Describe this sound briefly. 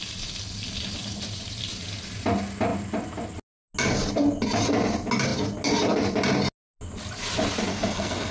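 Steel spatula scraping and tapping against a metal kadai while semolina cooks in butter with a steady sizzle.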